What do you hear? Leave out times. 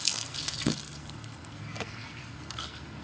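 Water poured from an enamel jug over fresh button mushrooms, splashing and trickling as they are rubbed clean by hand, in several short pours.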